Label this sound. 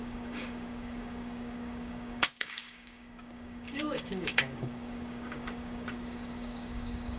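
air rifle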